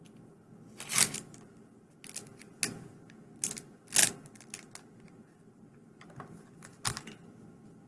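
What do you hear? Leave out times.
Small packaging bag being handled and opened by hand.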